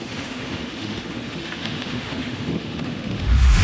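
Mountain bike on the move: a steady rumble of tyres on a dirt track mixed with wind noise on the microphone, and a loud half-second rush of wind about three and a half seconds in.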